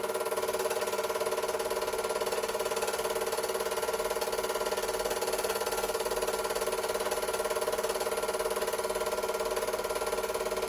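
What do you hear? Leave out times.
Super 8 film projector running: a steady mechanical hum with several fixed tones, unchanging throughout.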